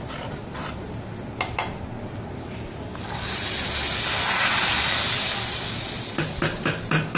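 Tadka of hot oil with curry leaves and Kashmiri chillies poured from a small tempering pan into a pot of dal, sizzling: the hiss swells about three seconds in, peaks, and dies away over about three seconds. Then about six quick metal clinks as the pan and spoon knock against the pot.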